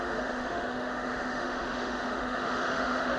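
Army helicopter's engine running steadily on the ground: an even drone with a low, steady hum underneath.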